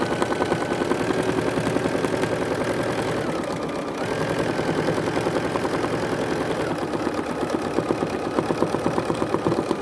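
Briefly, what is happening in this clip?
Bernina sewing machine free-motion quilting at speed.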